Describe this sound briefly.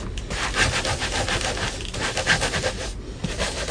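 Baren rubbed in rapid back-and-forth strokes over the back of paper laid on an inked wooden printing block, a steady scratchy rubbing that breaks off briefly a few times. This is the hand-printing stage of a Japanese woodblock print, pressing the colour from the block into the paper.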